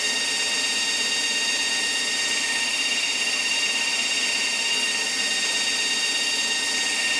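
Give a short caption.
Belt grinder running with a steady whine as a steel Bowie knife blade is ground on the abrasive belt.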